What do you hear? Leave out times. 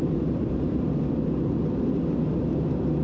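Airbus A320 cabin noise in flight: a steady low rumble that does not change.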